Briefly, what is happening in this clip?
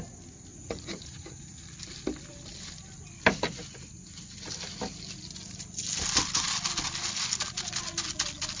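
Pepper grinder cracking peppercorns.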